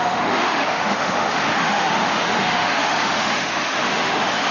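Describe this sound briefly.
A pack of street stock race cars' V8 engines running at racing speed, a loud continuous roar with engine notes rising and falling as cars pass by.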